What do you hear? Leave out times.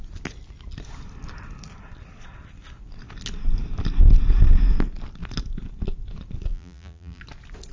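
Close-miked chewing and biting of a carne asada burrito in a flour tortilla: wet mouth sounds with many small sharp clicks.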